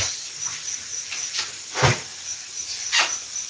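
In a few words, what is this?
cricket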